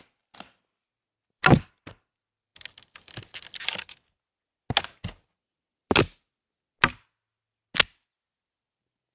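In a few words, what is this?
snap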